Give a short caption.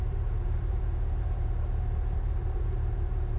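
The Leopard 45 catamaran's diesel engines running steadily at low speed.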